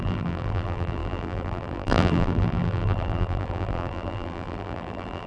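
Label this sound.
explosion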